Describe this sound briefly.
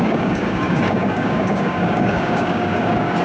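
Electric local train running at speed, heard from inside the carriage: a steady rumble and rush of wheels on rail, with a faint steady whine over it.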